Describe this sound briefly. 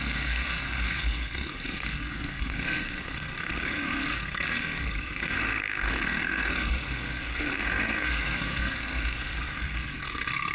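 Dirt bike engine running and revving under the rider, with wind rushing over the microphone.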